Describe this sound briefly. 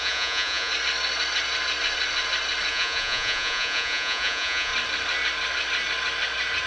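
Sound-decoder recording of a diesel locomotive engine, played through an HO-scale model locomotive's small onboard speaker. It runs steadily while the locomotive moves a cut of freight cars.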